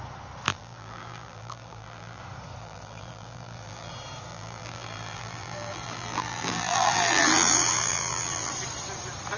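Electric ducted-fan RC jet flying past. The fan's whine builds from about halfway through, peaks with a falling pitch as the jet passes close, then fades. There is a single sharp click near the start.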